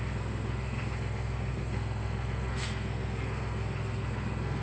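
Tractor engine running steadily, with one brief sharp click or tick a little under three seconds in.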